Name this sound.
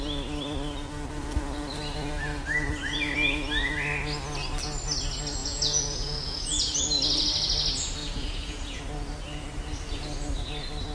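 bird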